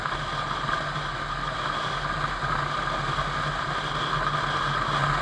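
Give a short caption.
Suzuki Intruder VS700's V-twin engine running steadily, a constant drone with no clear change in speed.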